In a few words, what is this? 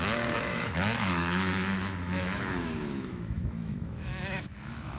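dirt bike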